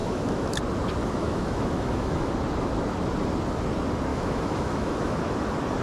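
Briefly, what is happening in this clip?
Steady roar of ocean surf with wind buffeting the microphone.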